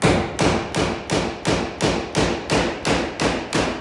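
Fast, steady hammer blows, metal on metal, about three and a half a second, each with a short ring: a hammer driving a steel tool against a rust-seized bolt to break it off.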